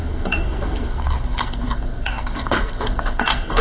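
Muddler crushing fresh pineapple chunks in a mixing glass: a string of light knocks and clinks against the glass, thicker in the second half, with one short ringing clink about half a second in.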